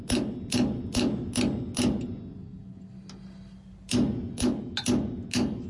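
Hammer blows on a chisel driven into an old differential pinion seal, each a sharp metallic ringing hit at about two a second: five in a row, a pause of about two seconds, then four or five more. The blows are meant to deform the stuck seal so it can be pried out.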